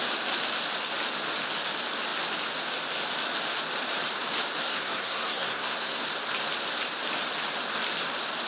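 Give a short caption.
Heavy rain pouring down steadily onto wet pavement and standing water: a dense, even hiss of countless drops.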